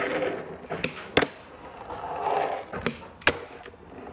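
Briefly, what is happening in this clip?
Fingerboard tricks on a tabletop: repeated sharp clacks as the tail pops and the board lands on the desk.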